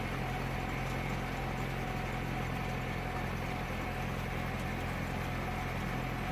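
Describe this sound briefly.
Vintage Ford farm tractor engine running steadily at road speed, heard from on the tractor.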